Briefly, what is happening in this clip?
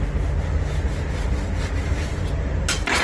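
Kitchen knife cutting through a block of shredded kunafa dough on a wooden chopping board: faint light ticks and rustling over a steady low hum.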